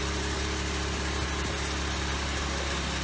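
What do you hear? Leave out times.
A vehicle engine running at a steady speed: an unbroken low drone with a steady hum above it, under a constant rushing noise.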